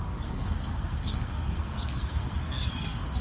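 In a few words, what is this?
birds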